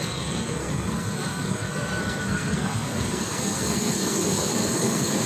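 Steady running noise of a moving express passenger train heard from aboard: an even rumble and rush of wheels on rails and air past the coach.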